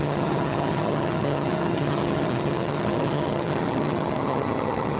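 EGO Power+ electric mini bike ridden at speed: a steady rush of wind and road noise, with a faint whine that drops slightly in pitch about four seconds in.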